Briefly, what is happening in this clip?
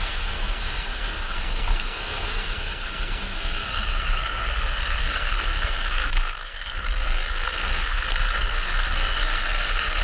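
Steady rush of wind buffeting a helmet-mounted camera, over the rumble of a speed trike's wheels rolling fast on asphalt on a downhill run.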